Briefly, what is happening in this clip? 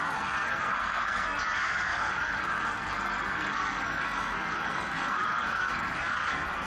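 A flock of crows cawing, many calls overlapping without a break.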